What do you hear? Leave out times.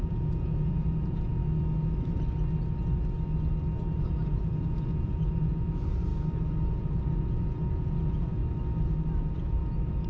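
Steady cabin noise of an Airbus A319 jet on the ground after landing, with its engines at idle during taxi: a deep, even rumble with a few steady whining tones above it.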